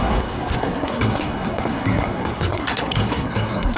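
Footsteps of several people walking off across a sports field: soft, fairly even steps with scattered small clicks, and one sharper click near the end.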